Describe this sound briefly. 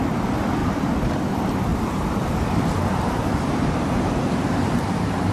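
Steady road traffic noise.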